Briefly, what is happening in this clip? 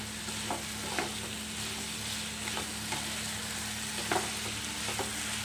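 Sauce-coated chicken pieces sizzling as they stir-fry in a nonstick kadai over a high gas flame. A spatula stirs them, giving light irregular knocks and scrapes against the pan.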